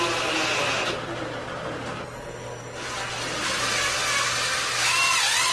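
Cordless drill driving a screw into a wooden post. The motor runs in spurts with a wavering pitch and is loudest just before it cuts off near the end.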